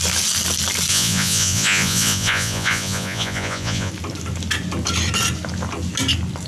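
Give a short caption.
Hot oil tempering of mustard seeds, cumin, garlic, onion and curry leaves sizzling as it is poured into a simmering coconut-milk gravy.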